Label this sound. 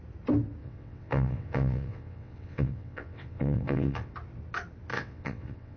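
mallet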